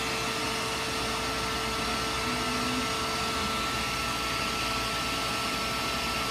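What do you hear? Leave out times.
Handheld electric heat gun running steadily, a constant blowing hiss with a faint steady whine from its fan motor, as it plays hot air over wet milk paint.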